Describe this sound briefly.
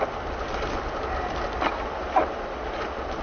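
Inside the cabin of a Mercury Grand Marquis on a snow-covered road: a steady hum of the V8 and tyres.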